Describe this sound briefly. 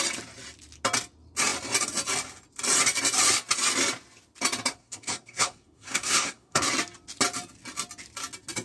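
Metal spade blade scraping and chipping ice and packed snow off a driveway in repeated short strokes, with scrapes and clinks of broken ice.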